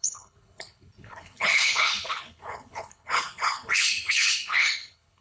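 Macaque screaming in a string of short, harsh cries: a loud cluster about one and a half seconds in, then a run of cries that stops shortly before the end.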